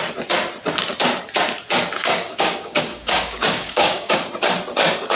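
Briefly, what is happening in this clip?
Wide-bladed kitchen knife finely shredding a rolled lettuce leaf.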